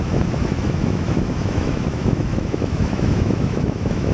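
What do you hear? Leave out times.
Steady rush of wind and road noise from a vehicle travelling at highway speed, with wind buffeting the microphone.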